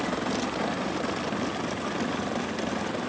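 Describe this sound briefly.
Power Wheels Dune Racer electric ride-on toy car driving on asphalt.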